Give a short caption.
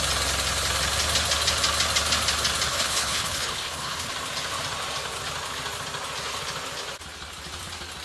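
A few light clicks and knocks of work on the ignition.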